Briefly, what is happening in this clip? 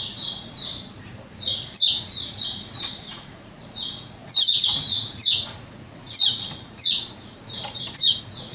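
Pleci Lombok (kecial kuning) white-eye chirping.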